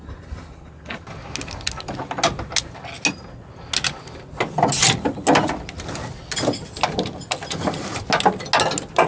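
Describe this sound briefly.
Irregular metallic clinks and rattles of a roller drive chain being worked around the sprocket of a combine's feeder house drum, with wrenches knocking against the chain and fittings.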